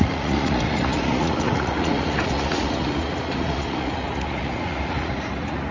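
Steady low rumbling outdoor noise with a few faint clicks.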